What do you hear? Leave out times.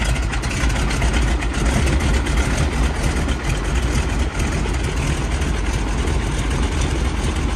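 Single-engine turboprop light aircraft starting up: a faint whine.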